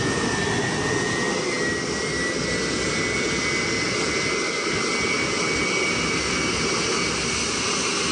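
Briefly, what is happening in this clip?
British Airways Boeing 747-400's four jet engines running at taxi power as it rolls past and turns away: a steady, loud engine noise with a whine that rises slightly.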